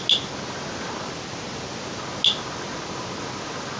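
Inspector Alert Geiger counter clicking, each click a detected radiation count. There are three sharp, high clicks: two close together right at the start and one about two and a half seconds in.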